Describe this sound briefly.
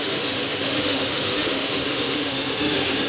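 Electric 10 kg dough kneader running, its motor and belt-and-gear drive turning the mixing shaft through flour: a loud, steady mechanical hum with a wide hiss.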